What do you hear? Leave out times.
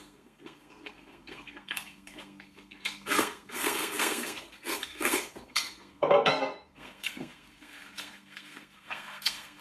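Chopsticks clicking and scraping against ceramic plates and bowls in irregular taps, with chewing and slurping of hot pot food between them.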